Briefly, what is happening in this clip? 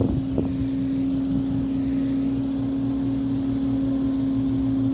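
Steady low hum of a motor running at one constant speed.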